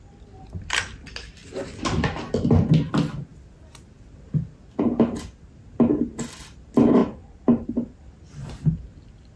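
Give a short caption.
Hands handling a twine-wrapped cardboard ornament and setting it down on a wooden tabletop.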